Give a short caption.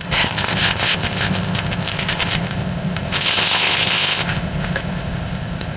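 Saucepan of instant ramen noodles simmering on a gas burner, with small crackles and bubbling over a steady low rumble.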